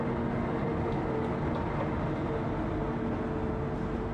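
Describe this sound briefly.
ICE high-speed electric train running along the platform track: a steady rush of running noise with a steady electric hum, slowly getting a little quieter.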